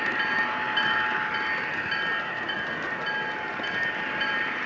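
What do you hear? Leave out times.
3-rail O scale model diesel train running on its track: steady rolling and motor noise from the wheels and rails.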